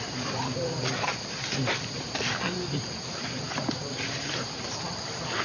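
Forest ambience: a steady insect drone at two high pitches, with scattered clicks and faint, low, speech-like murmurs.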